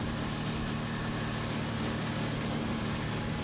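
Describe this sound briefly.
Motorboat engine running underway, its pitch shifting a few times, with wind buffeting the microphone and water rushing past the hull.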